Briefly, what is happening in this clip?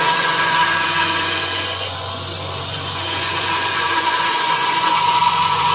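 Five-axis CNC router's spindle whining steadily while a long thin bit cuts white foam.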